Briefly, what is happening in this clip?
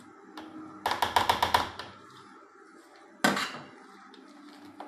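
Metal spoon stirring a thick coconut flour dough in a plastic bowl.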